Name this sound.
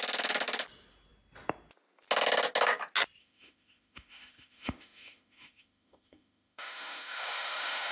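woodworking tools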